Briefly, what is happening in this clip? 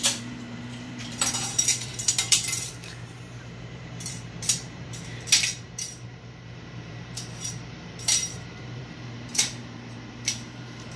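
A plastic spoon clattering and skittering on a hard tiled floor as kittens bat it around: scattered light clicks and taps.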